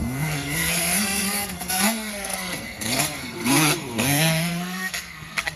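Dirt bike engine revving and easing off repeatedly as it is ridden, its pitch climbing and dropping several times with the throttle.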